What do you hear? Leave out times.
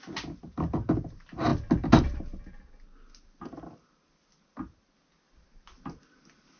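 A drill press worked as a hand press, pushing a Rohloff Speedhub hub cap and its bearing onto the gearbox through a home-made press tool.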